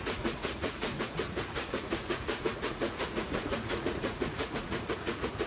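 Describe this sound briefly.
Steam locomotive running at speed, heard close to its cylinders.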